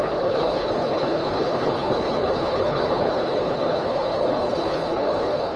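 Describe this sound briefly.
Wieland FS-216 industrial wet vacuum running while its hose nozzle sucks coolant out of a metalworking machine's coolant tank: a loud, steady rush of air and liquid, with a thin steady high tone over it.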